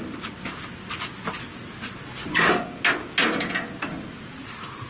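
A corrugated iron sheet door on a wooden frame being pulled shut: a scrape and rattle of the tin about two and a half seconds in, then two sharp knocks as it meets the frame.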